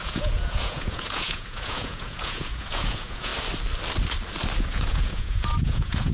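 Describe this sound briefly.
A person walking over grass and loose, freshly plowed soil: a steady run of footsteps with the brush of grass underfoot.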